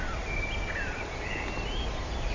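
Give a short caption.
Steady low rumbling noise on the outdoor nest-camera microphone, with small birds in the surrounding forest chirping and whistling in two spells.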